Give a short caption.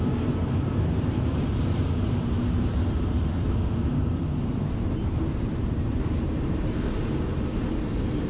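Freight train of container flatcars rolling steadily past, with wheels rumbling on the rails.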